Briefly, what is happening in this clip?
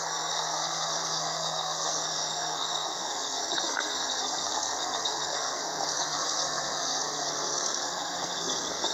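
Panther tank on the move.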